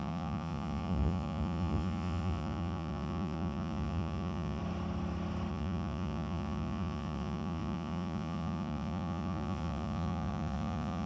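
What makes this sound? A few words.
wood chipper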